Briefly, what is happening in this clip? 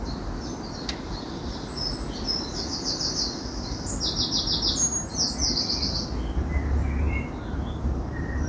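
Small garden songbirds singing.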